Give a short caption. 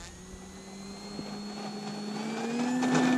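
E-flite Carbon-Z Cessna 150 RC plane's electric motor and propeller at takeoff power during the takeoff roll.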